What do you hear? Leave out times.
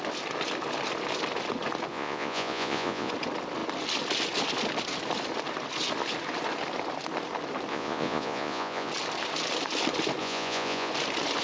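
Fat tires of an electric mountain bike rolling fast over a dirt trail: a steady rough tire noise with scattered crackles and snaps from the ground surface.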